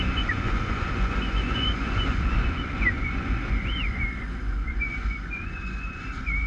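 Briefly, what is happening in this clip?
Motorcycle engine running steadily under way.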